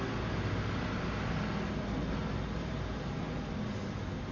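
City bus's diesel engine running steadily under way, heard from inside the passenger cabin, with a low hum and road noise.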